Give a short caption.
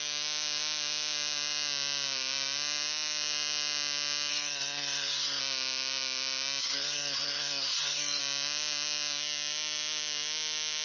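P.A.W. 1.49 cc two-stroke model diesel (compression-ignition) engine running at high speed, about 17,000 rpm, with a steady buzzing note. Its pitch dips briefly and recovers a few times as the compression screw is adjusted.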